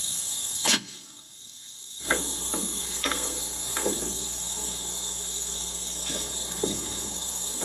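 Crickets chirring steadily, with one sharp click a little under a second in. After a brief drop-out, a series of short metallic clinks about once a second as a combination wrench is worked on the AC and hydraulic line fittings of a new condenser.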